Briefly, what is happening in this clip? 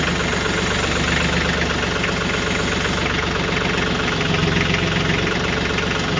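Branson 2515 compact tractor's diesel engine idling steadily, with small swells in pitch and level as the front loader holds and shifts the brush cutter.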